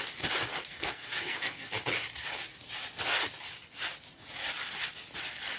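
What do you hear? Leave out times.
Paper towel rustling and crinkling as it is rubbed over a spinning reel's spool and body, wiping off excess lubricant spray. The rubbing comes in uneven strokes with many small crackles.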